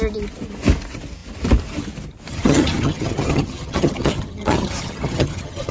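Trash being rummaged through in a dumpster: paper and plastic rustling, with irregular sharp knocks and thuds.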